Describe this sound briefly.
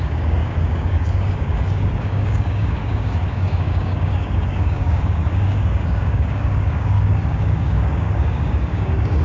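Steady low outdoor rumble, with no distinct event standing out over it.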